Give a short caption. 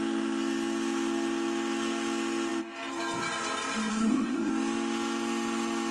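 Steam locomotive whistle sounding a chord in four blasts, long, long, short, long: the grade-crossing signal. A steady hiss of escaping steam runs underneath.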